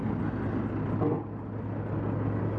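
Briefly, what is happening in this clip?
Diesel engine of a John Deere 437E log loader running steadily while it works logs on a logging truck.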